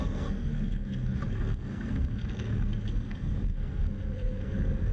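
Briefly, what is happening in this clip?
Polaris Slingshot's four-cylinder engine driven around an autocross course, heard from the open cockpit. Its pitch rises and falls again and again as the driver accelerates and lifts through the turns.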